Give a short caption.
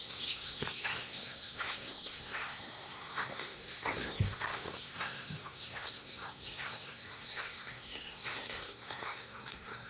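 Chickens clucking softly.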